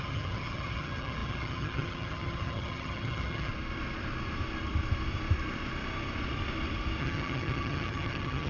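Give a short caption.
Quad bike (ATV) engine running steadily while riding over a grass track, with wind buffeting the helmet-mounted microphone in low gusty thumps.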